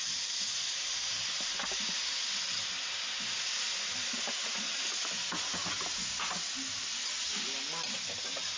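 Sizzling and crackling of cooking over an open wood fire: a steady hiss with scattered sharp pops, with a cluster of louder ones about eight and a half seconds in.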